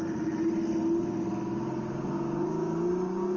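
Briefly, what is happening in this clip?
A motor vehicle engine running.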